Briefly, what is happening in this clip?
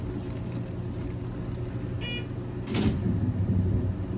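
Keikyu 2100-series electric train standing at a platform, heard from the front cab with a steady low hum from its equipment.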